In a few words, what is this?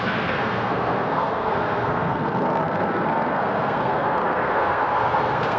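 jet engine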